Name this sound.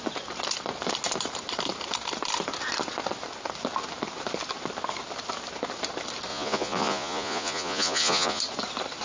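batoning knife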